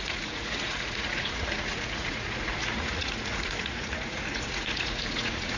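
Masala-coated bone-in chicken pieces shallow-frying in hot oil: a steady sizzle with many small crackling pops as the pieces are laid into the pan.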